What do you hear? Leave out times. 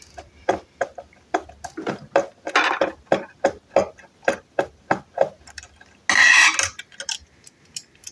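A screwdriver working screws out of a small plastic toy train chassis: a run of light, irregular clicks and ticks, with a few louder, longer scrapes of tool and plastic parts.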